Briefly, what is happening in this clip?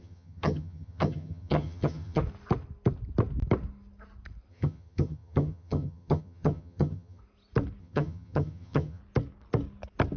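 Raw meat being chopped small with a large knife on a wooden stump block.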